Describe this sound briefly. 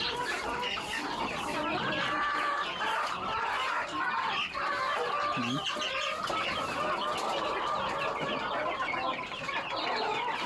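A flock of chickens clucking and calling continuously, many birds overlapping at once.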